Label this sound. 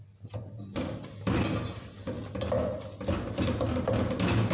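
spatula stirring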